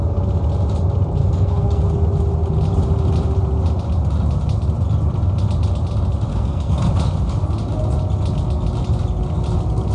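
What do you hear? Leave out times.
Scania K230UB Omnilink bus driving, heard from inside the saloon: its Scania DC09 9.0-litre five-cylinder diesel gives a steady low drone. Whining tones from the ZF Ecomat 5-speed automatic gearbox rise and fall several times as the bus accelerates and changes gear, with light rattles and creaks from the interior.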